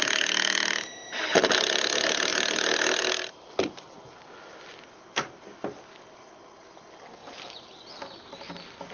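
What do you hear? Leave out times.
Cordless drill driving screws into pine lumber, fastening a cleat across clamped bench-seat slats.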